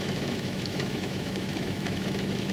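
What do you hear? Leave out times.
Steady rain falling, with a constant low hum underneath.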